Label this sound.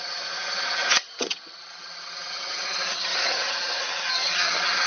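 toy dart blaster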